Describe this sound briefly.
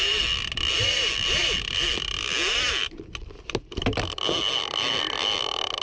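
Heavy conventional fishing reel's drag screaming as a hooked bull shark runs and strips line off the spool. There are two long runs.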